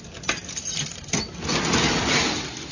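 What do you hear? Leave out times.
A postal delivery truck's cargo door being opened: scattered clicks and knocks.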